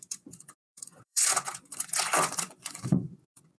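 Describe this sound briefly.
Foil wrappers of 2022 Topps Chrome Formula 1 trading-card packs crinkling and tearing as the packs are opened by hand.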